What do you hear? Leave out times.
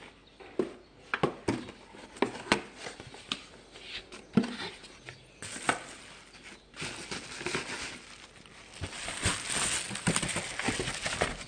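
Cardboard packaging being opened and handled, with short knocks and scrapes.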